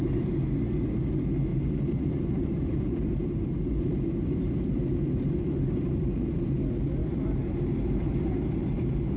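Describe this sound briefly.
Steady jet airliner cabin noise on descent: the constant low rumble of engines and airflow heard through the fuselage, with a faint steady whine above it.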